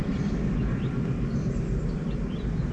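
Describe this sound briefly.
Small birds chirping on and off over a steady low rumble, with faint held tones that come and go.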